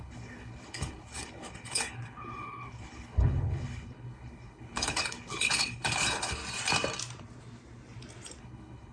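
Cutlery and dishes clinking and clattering: a few separate clinks with short rings, then a busier clatter of metal and crockery about halfway through.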